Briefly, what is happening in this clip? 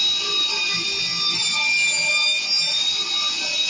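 Angle grinder with a wire wheel brush scouring rust off a steel pipe: a steady high whine.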